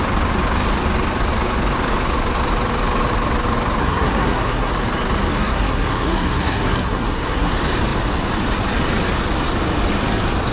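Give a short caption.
Road traffic on a busy city road: steady engine and tyre noise that includes heavy vehicles.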